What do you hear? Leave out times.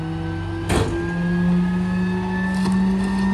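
McNeilus rear-loader garbage truck working its packer: a short air hiss.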